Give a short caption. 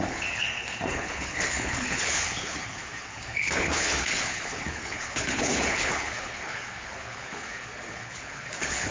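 Boxing sparring: gloved punches landing on gloves and headguards as sharp slaps and thuds at irregular intervals.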